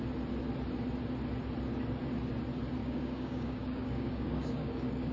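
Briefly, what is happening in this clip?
Steady mechanical hum of café equipment, a constant low drone with a hiss over it.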